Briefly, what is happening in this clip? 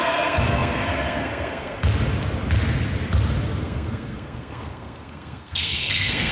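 Basketball bouncing on an indoor court floor in a steady rhythm, the thuds echoing in a large hall, with players' voices on the court.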